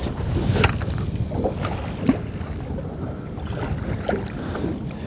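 Wind rumbling on the microphone and water slapping at a small boat's hull, with a few short light knocks and clicks as a fishing rod is worked over the side.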